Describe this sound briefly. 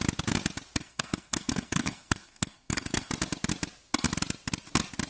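Nico 'Northern Lights' 300-shot, 8 mm, noise-reduced fireworks battery firing, a fast dense string of small pops.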